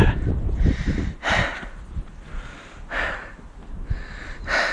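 A hiker's heavy breathing on a climb, a loud breath roughly once a second, over a low rumble.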